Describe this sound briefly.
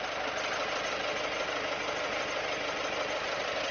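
Nissan Cabstar 45.13's 2.5-litre YD25DDTi four-cylinder diesel engine idling, heard close up near the engine.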